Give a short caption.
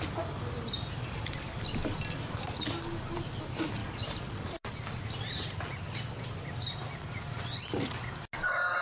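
Farmyard chickens clucking.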